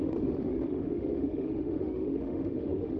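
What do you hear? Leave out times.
Steady road and engine noise of a car driving at an even speed.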